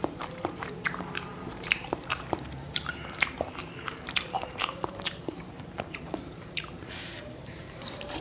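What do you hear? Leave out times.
Close-miked chewing and biting of fried eggs eaten by hand, a steady run of many small irregular mouth clicks.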